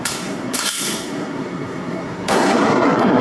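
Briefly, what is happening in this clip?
Glock 18 9mm machine pistol fired single shots in semi-automatic mode on an indoor range.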